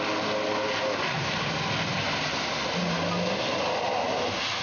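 Yamaha Exciter 270 jet boat running at speed: a steady engine drone mixed with the rush of spray and water.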